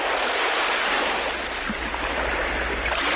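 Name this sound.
ocean waves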